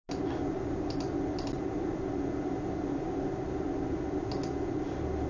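Steady hum and hiss of an open microphone in a small room, coming in suddenly just after the start, with a handful of faint clicks from a computer mouse or keyboard.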